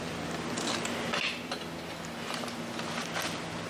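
A few light metal clicks and clanks from a Lone Wolf hand climber treestand's aluminium base as it is handled and set against a tree trunk. The sharpest comes a little under one and a half seconds in and another near the end.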